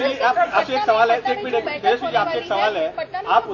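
Several people talking over each other at once, a jumble of voices with no single clear speaker.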